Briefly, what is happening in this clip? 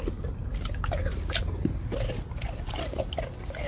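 A Dobermann chewing and crunching a piece of frozen watermelon, teeth biting through the ice in irregular crunches and clicks.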